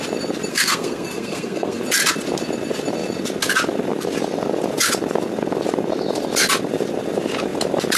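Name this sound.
plastering trowel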